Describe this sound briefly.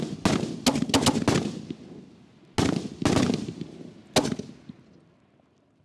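Super Wave 4-inch canister shells firing and bursting overhead: loud, sharp bangs in quick clusters of several at a time, each trailing off in echo, with short lulls between clusters.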